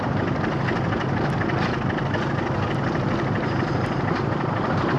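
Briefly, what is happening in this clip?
Double-headed British Rail Class 25 diesel locomotives, their Sulzer engines running with a steady, unbroken drone.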